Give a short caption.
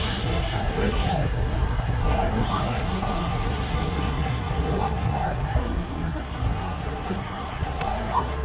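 Wind rushing over an action camera's microphone while riding a bicycle in traffic: a steady low rumble throughout.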